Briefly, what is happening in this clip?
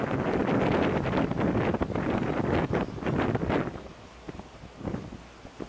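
Wind buffeting the microphone of a camera held on a moving boat.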